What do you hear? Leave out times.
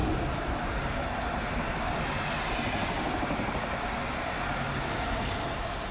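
PKP Intercity Stadler FLIRT electric multiple unit (class ED160) passing through the station without stopping.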